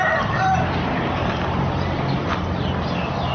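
A rooster crowing, its call ending about half a second in. Afterwards a steady low hum and a few faint bird chirps.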